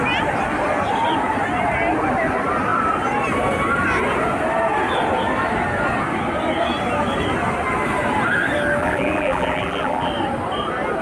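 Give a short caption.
Crowd of bathers in a wave pool chattering and shouting together over the steady wash and splash of waves.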